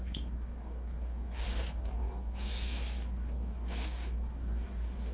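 A person breathing out through the nose three times, short hissy breaths about one and a half, two and a half and three and a half seconds in, with a light click near the start and a steady low hum underneath.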